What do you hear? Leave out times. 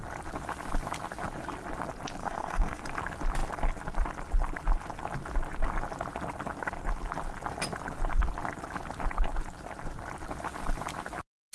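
Hot oil sizzling and bubbling in a large iron kadhai as strands of dough deep-fry.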